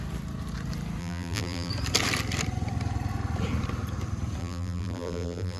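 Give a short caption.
A steady low engine rumble.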